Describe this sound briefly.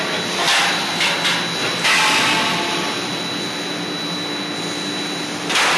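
80 kJ CNC die-forging hammer striking a hot workpiece.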